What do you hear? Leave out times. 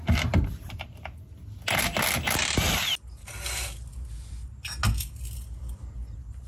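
Cordless 24-volt impact wrench briefly hammering on a 17 mm driveshaft-to-differential flange bolt, with a combination wrench backing the nut.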